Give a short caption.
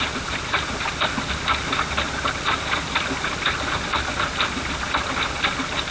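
Small ripples lapping and slapping against a small boat's hull as it moves, a quick, irregular patter of light clicks.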